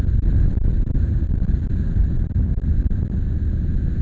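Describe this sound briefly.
Loud wind and road rumble on a moving vehicle's mounted camera microphone.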